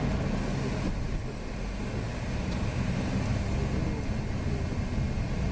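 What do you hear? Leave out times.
Steady low rumble of a car's engine and tyre noise, heard from inside the cabin while driving on a motorway.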